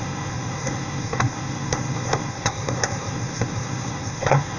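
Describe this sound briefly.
Scattered light clicks and ticks of a screwdriver and small screws against a laptop's metal drive bracket and plastic case, a few irregular ticks over a steady low hum.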